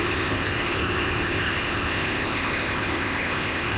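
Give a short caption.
Steady hum of a running aquarium air pump feeding the bubble stones.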